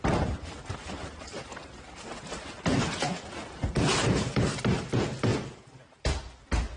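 Hammer blows on parked cars: a single hard hit near the start, another about three seconds in, then a quick run of strikes about three a second, and a few more near the end.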